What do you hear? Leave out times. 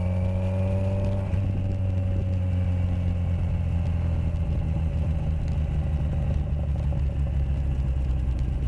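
Kawasaki Z1000SX inline-four running through aftermarket Toce three-port exhausts while the bike is ridden.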